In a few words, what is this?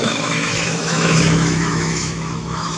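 engine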